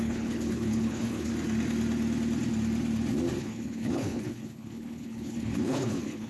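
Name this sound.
motorcycle engine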